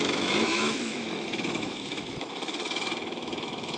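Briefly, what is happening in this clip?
3W-85 two-stroke gasoline engine of a large RC P-51 Mustang model, fitted with a Keleo exhaust, running as the plane taxis away over grass.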